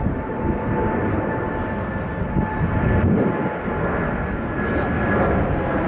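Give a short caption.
A passing aircraft's engines, a steady drone with a high whine that slowly falls in pitch, growing louder.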